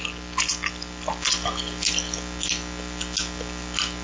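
Someone eating pasta with a metal fork from a ceramic bowl: chewing, with about seven small, sharp clicks of the fork against the bowl scattered through the moment.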